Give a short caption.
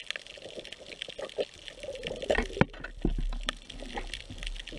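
Underwater sound picked up by a diving camera: water rushing and gurgling around the camera housing as the diver swims, with many scattered short clicks and knocks.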